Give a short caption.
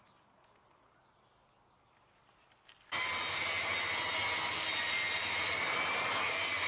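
A few light knocks of OSB boards being handled.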